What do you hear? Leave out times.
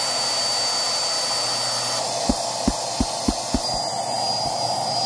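Electric air pump running with a steady high whine over rushing air, inflating an air mattress.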